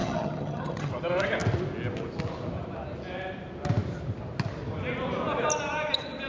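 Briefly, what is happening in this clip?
Volleyballs being struck and bouncing on the court in a large indoor arena, sharp hits scattered through, over indistinct voices of players.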